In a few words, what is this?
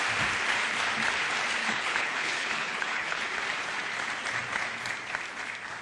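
applause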